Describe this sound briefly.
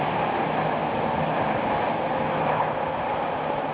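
Electric commuter train running along the track and moving away, wheels rumbling on the rails with a faint motor hum. The noise holds steady.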